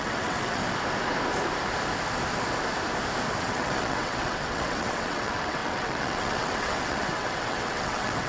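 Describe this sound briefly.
Steady rush of wind and propeller noise from a camera riding on a flying radio-controlled model airplane, with a faint steady whine running under it.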